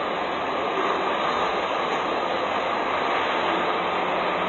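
Steady mechanical drone with a faint low hum underneath, unchanging throughout.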